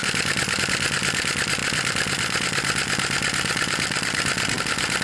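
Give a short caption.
Two sharp clicks.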